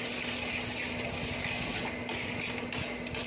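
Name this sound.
spoon stirring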